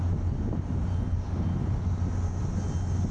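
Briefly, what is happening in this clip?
Diesel passenger train pulling out, its locomotive engine running with a steady low hum.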